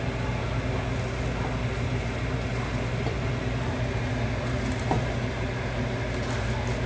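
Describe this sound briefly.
Steady low mechanical hum with a faint hiss, like a kitchen appliance running beside a gas stove.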